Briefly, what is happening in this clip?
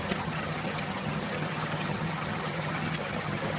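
Steady rain falling, with single drops ticking close to the microphone.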